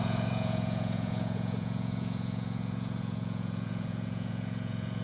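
Husqvarna riding lawn tractor's engine running steadily as it drives slowly across grass, growing a little fainter over the first couple of seconds as it moves away.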